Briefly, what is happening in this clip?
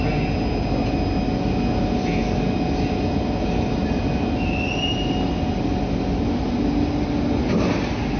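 Interior of a Kawasaki Heavy Industries C151 metro train running and coming to a stop, a steady rumble with faint whining tones.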